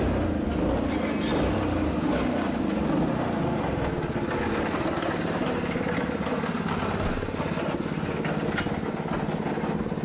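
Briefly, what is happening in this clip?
Race motorcycle engine running, heard close up on the bike.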